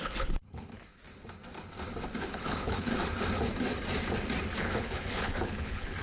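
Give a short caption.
Electric vegetable shredder grinding cabbage heads into shreds for sauerkraut.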